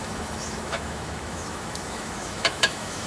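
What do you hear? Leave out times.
A metal utensil scraping and clicking on a cast iron pizza pan as fish fillets are turned over.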